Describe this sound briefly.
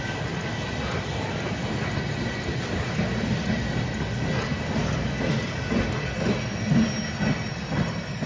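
Freight train flatcars rolling past on the rails, wheels clacking over rail joints with a thin, steady wheel squeal.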